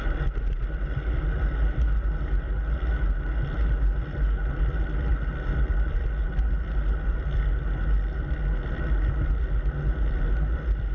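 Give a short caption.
Steady wind rumble on a handlebar-mounted camera's microphone as a bicycle rides at speed, with tyre and road noise underneath.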